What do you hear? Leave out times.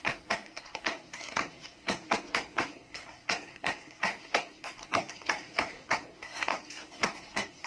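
Full aluminium foil baking tray knocked and jostled on a wooden table.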